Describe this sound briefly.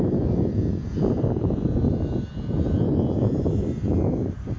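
Engine of a radio-controlled model airplane in flight, a faint whine that slowly slides in pitch as it passes overhead. A loud, uneven low rumble that swells and dips lies over it.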